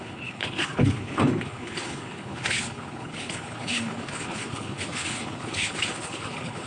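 Car doors being slammed shut: two loud thumps about half a second in, half a second apart, with a lighter knock just before. Scattered light clicks follow.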